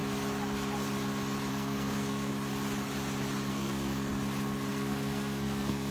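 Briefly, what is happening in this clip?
Outboard motor of a small inflatable boat running at a steady, unchanging speed, with a constant hiss of rushing water under it.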